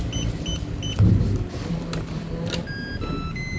Sound effects > Other mechanisms, engines, machines
MECHLock-Samsung Galaxy Smartphone Automatic Nicholas Judy TDC
An automatic lock.
automatic-lock, beep, lock, Phone-recording, unlock